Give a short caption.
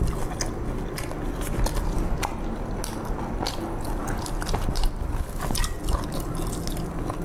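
Close-miked biting and chewing of a large fried sesame ball, its crisp sesame-coated crust crunching and crackling in many small sharp cracks.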